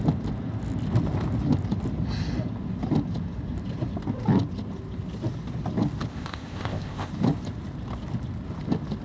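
Inside a car's cabin driving on a snowy road: steady low engine and tyre rumble, with a short knock about every one and a half seconds from the windscreen wipers sweeping.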